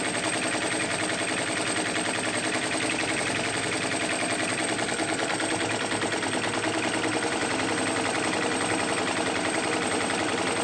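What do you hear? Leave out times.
Hu SH-02 flame-licker vacuum engine running, its cam-worked brass shim valve and crank making a rapid, even clatter that goes on without a break.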